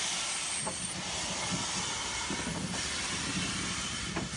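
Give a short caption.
Steam locomotive 140 C 38 venting steam.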